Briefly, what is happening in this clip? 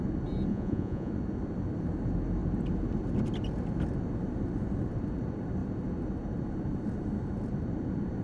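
Steady rumble of slow-moving highway traffic, semi-trucks and cars close by, with a few faint clicks here and there.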